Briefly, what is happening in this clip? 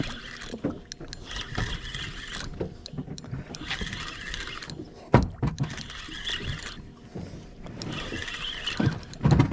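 Spinning reel cranked in short spells while reeling in a hooked fish.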